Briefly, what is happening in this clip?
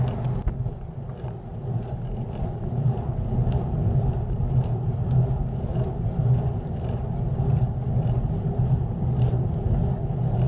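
Steady rushing wind and road rumble on the microphone of a camera riding on a moving bicycle, with faint scattered ticks.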